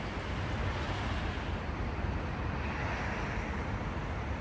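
Steady low rumble of a moving vehicle with an even hiss over it, and a brief swell in the hiss about two and a half seconds in.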